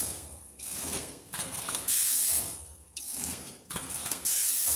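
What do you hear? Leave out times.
KENWEI vertical form-fill-seal packing machine running through its bagging cycle.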